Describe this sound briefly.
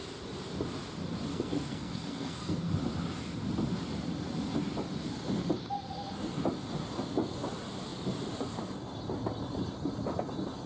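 Steam train hauled by a BR Standard Class 4 2-6-4T tank locomotive moving off, heard from its carriages: coach wheels clattering on the rails with the locomotive working ahead.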